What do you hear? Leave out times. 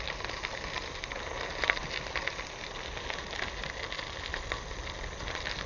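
Bicycle tyres rolling over a gravel trail, a steady crunching crackle of small stones under the wheels, over a low rumble.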